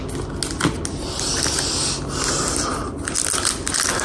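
Plastic trading-card pack wrapper being handled and opened: a few light clicks and soft rustling, then sharp, dense crinkling from about three seconds in.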